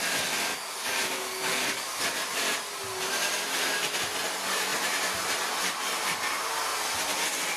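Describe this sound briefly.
Steady whirring hiss of an electric power tool running, with a faint wavering hum underneath and a few light clicks.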